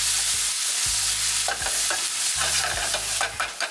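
Chicken tenders, bell peppers and onions sizzling in a hot skillet while a spoon stirs them. The spoon scrapes and clicks against the pan, most often in the second half.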